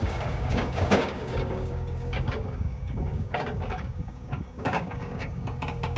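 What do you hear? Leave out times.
JCB backhoe loader's diesel engine running steadily under load, with several sharp clanks and knocks as the backhoe bucket digs and swings soil over to the tractor trailer.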